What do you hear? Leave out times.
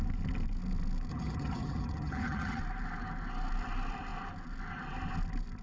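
Mountain bike rolling downhill on a snow-covered track, heard through a bike-mounted camera.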